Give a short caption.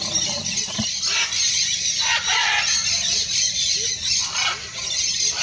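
Large flock of dusky-headed parakeets calling together: a dense, continuous chorus of shrill, high-pitched screeches and chatter.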